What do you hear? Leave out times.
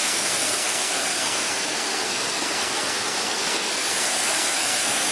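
Partly iced-over waterfall pouring: a loud, steady rush of falling water.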